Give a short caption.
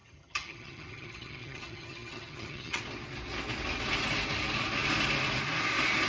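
Electric grinder motor grinding guajillo chiles.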